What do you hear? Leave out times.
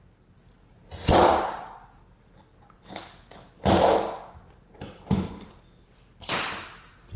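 Utility knife blade scoring the paper face of a drywall sheet.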